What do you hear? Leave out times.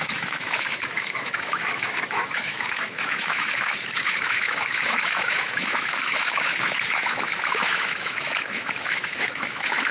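Flat-coated retrievers splashing and sloshing through a muddy puddle, with one dog rolling in the water: an uneven, continuous run of small splashes and trickles.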